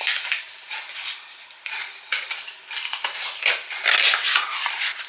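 Paper slips rustling and crinkling in the hands as they are folded and unfolded, in short irregular crackles, with a louder bout about four seconds in.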